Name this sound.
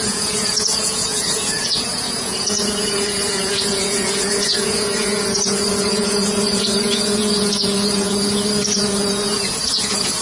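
electric motor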